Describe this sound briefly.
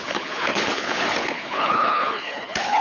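Aerial fireworks bursting overhead.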